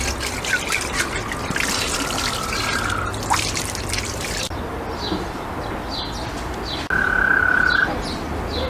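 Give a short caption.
Water trickling from an outdoor tap into a white pot as it is rinsed by hand, with birds chirping.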